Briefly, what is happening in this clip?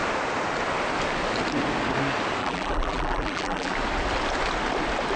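Shallow river running fast over rocks: a steady rushing noise, with a few faint clicks over it.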